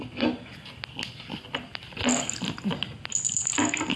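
A kitten pawing at a plastic toy stick in a wooden box tunnel: light scattered taps and scrapes, with a sharper knock about two seconds in and a busier run of small scrapes and taps near the end.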